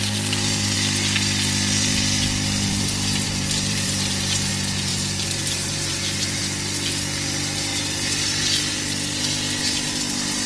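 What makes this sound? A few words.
water spray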